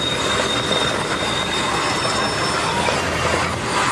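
Onion, chilli, ginger and tomato sizzling in melted butter in a large frying pan. The sizzle is a steady hiss, with a thin high whine over it that fades out about two-thirds of the way through.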